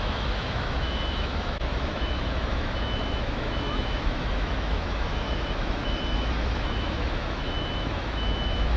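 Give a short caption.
Steady vehicle and engine noise.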